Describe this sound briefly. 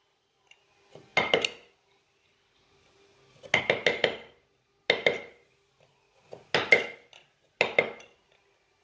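Wood-carving chisel struck with a mallet while cutting into a wooden relief panel.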